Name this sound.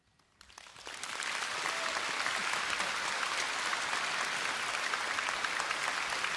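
audience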